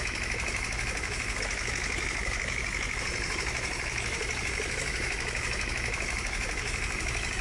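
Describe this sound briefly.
Small motor of a miniature model engine starting with a click.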